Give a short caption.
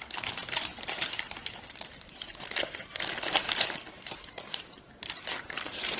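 Crinkling and rustling of a sheet of wrapping, such as baking paper or cling film, handled in irregular bursts.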